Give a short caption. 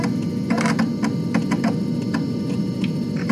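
Floppy disk drive running: a steady motor hum with irregular clicking from the read head stepping, sometimes in quick runs and sometimes as single ticks.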